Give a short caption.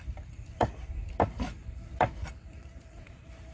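A few irregular, sharp knocks of a cleaver striking a wooden chopping board.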